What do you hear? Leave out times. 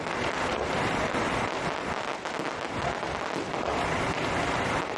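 Aerial fireworks display: a dense, continuous run of bangs from bursting shells.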